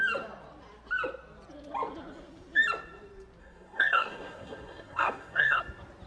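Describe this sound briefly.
Giant panda bleating repeatedly during mating.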